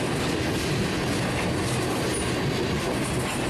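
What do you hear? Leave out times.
Freight train of oil tank cars rolling past close by: a steady rumble of steel wheels on rail with a rhythmic clickety-clack over the rail joints, and a thin wheel squeal now and then.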